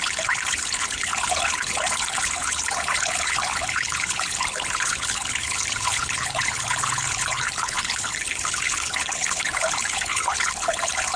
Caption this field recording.
It's a funny name for a river, but there's nothing about a train there ! The river is called Train. It's a small stream inside a quiet district.